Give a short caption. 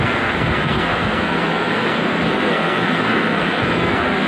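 Steady rushing noise with irregular low buffeting, like moving air hitting the microphone, under a faint steady hum.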